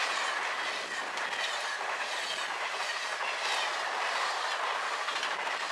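Amtrak passenger train passing close at speed: a steady rush of wheels on rail with irregular clickety-clack over the joints and a faint high steady whine.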